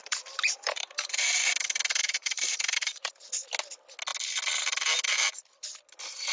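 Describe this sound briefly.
Cloth rubbing and rustling against the handheld phone's microphone, with scattered small knocks and scrapes as a cordless drill is carried in and set down.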